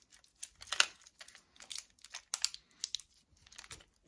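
Thin plastic wrapping being peeled and torn off small clear plastic cases, in irregular crinkles and crackles, the loudest about a second in.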